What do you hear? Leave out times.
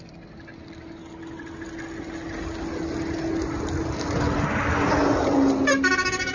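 A road vehicle approaching along the highway.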